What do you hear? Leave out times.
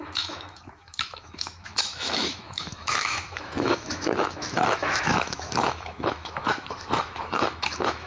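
Close-miked chewing.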